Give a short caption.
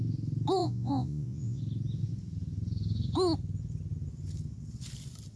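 Coucal calling.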